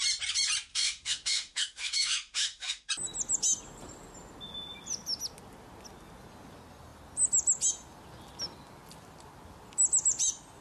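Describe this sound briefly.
A series of bird calls from different birds in turn.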